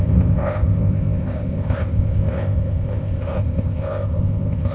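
Motorcycle engine running steadily, a low, even rumble with no revving.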